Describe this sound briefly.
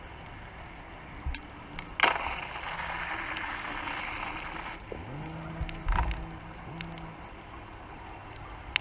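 Underwater ambience picked up through a GoPro's housing.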